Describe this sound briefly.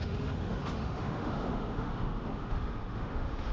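Car driving at speed, its road noise mixed with heavy wind buffeting the microphone, steady and loud, with a few sharp ticks.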